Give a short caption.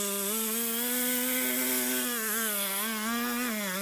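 Two-stroke chainsaw running at full throttle as it rips a log lengthwise in a chainsaw mill, its engine pitch wavering and dipping as the chain loads up in the cut.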